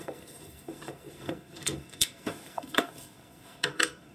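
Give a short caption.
Scattered light clicks and taps of a screwdriver and small metal parts (circlip, shims) as the gear end of an old Makita belt sander is taken apart, with small parts set down on wood.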